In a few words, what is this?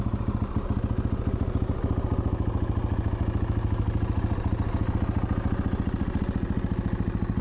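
motorcycle engine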